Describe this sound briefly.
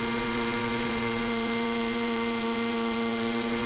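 Steady droning hum with several overtones and a hiss above it, from an FPV model plane's electric motor and propeller heard through the onboard video link's audio.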